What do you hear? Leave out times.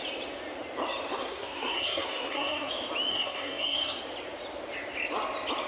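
Many birds calling together: a busy stream of short chirps and whistles, with lower, rapid calls mixed in.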